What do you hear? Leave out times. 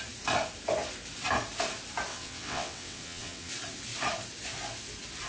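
Fried rice sizzling in a frying pan while a spatula scrapes and taps against the pan in an irregular series.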